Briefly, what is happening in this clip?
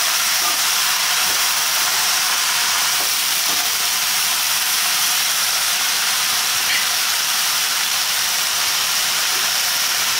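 Amaranth greens sizzling and steaming in a hot pan, a steady hiss that slowly eases as the greens wilt.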